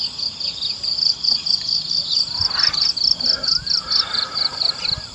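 Insect chirping in a steady series of short, high chirps that stop near the end.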